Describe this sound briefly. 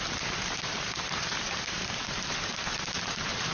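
Steady rain ambience mixed with a crackling fireplace.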